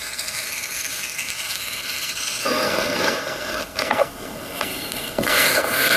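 Ceramic-blade edge trimmer drawn slowly along thin stick-on edging, faintly scraping as it shaves a curling strip off the corner. Two sharp clicks come about four seconds in.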